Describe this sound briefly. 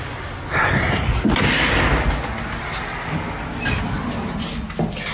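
A metal mesh security storm door and a house door being opened and banging shut.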